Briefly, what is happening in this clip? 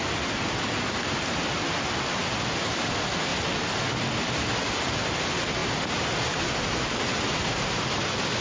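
Waterfall on Walden Beck giving a steady rush of falling water that grows slowly a little louder.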